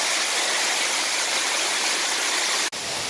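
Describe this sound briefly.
Water cascading over rocks, a steady rushing hiss.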